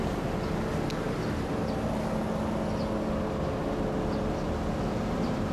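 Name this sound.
traffic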